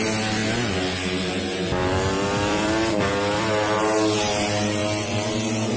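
Racing motorcycle engines running hard as a bike passes close by: the pitch climbs from about one and a half seconds in, drops suddenly about a second and a half later, then climbs again, over the steady note of other engines.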